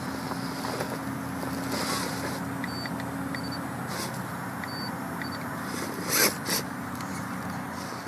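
Electric motor and gear drivetrain of an Axial XR10 RC rock crawler whining steadily at low crawling speed, with tyres scraping and grinding on rock. The whine fades about halfway through, and two sharp knocks come just before the end as the chassis shifts on the stone.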